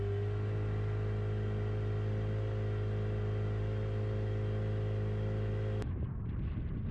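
Boat's outboard motor running at a steady speed, its pitch rising slightly about half a second in and again a couple of seconds later. About five and a half seconds in it cuts off abruptly, giving way to a rough rushing noise.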